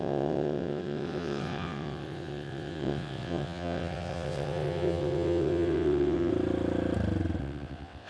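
Trail motorcycle with a loud racing exhaust riding up and slowing. The engine note rises and falls with the throttle and is loudest about five and a half seconds in. It then drops to a low, uneven putter and dies away near the end.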